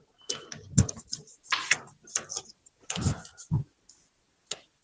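A string of irregular sharp clicks and soft knocks, some duller and heavier than others, thinning out to a last single click near the end.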